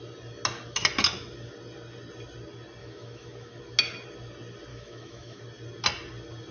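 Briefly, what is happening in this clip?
Metal spoon clinking against a ceramic baking dish while spreading a cream mixture.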